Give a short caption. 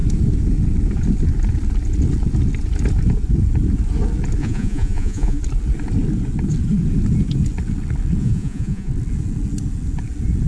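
Riding noise from a mountain bike on a dirt singletrack: wind buffeting the camera microphone and the tyres rumbling over the trail, with frequent clicks and rattles from the bike.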